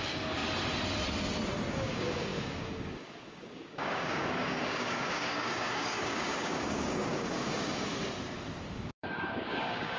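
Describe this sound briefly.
Jet airliners passing low on landing approach: a loud, steady engine noise with a whine that glides in pitch. It breaks off and changes abruptly several times.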